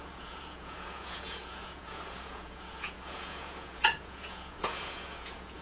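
Someone eating mung bean porridge with a spoon: soft breathing and mouth sounds over a steady low hum, with a sharp spoon click a little past three and a half seconds in and two fainter clicks after it.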